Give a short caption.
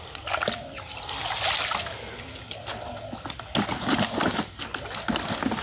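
Freshly caught fish flopping and splashing in shallow water and on wet mud as they are picked out of a cast net by hand.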